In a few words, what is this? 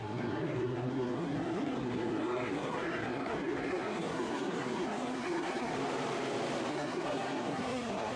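race cars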